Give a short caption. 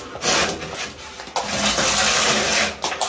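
A sharp drawknife shaving a long wooden boat board.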